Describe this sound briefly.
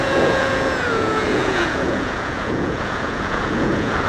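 The 50mm electric ducted fan of a small RC jet runs with a steady high whine over a rush of wind.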